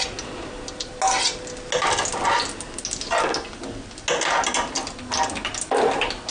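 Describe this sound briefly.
Steel spoon scraping and tapping desi ghee out of a steel bowl into a hot kadhai, with clinks of metal on metal.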